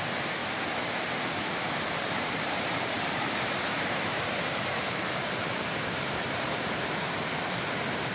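Loud, steady rushing of a swollen creek's whitewater rapids pouring over and between boulders.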